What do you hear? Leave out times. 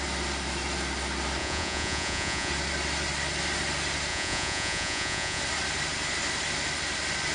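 A large band sawmill running steadily, its blade cutting a log being fed past it on the carriage, over a constant machine drone.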